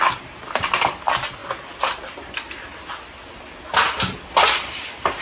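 Stiff plastic seedling cell trays clicking and knocking as a stacked tray is pressed down to pack soil into the cells of the one below and then handled and lifted off. Short sharp clicks come in a quick run, pause for a second or two, then resume.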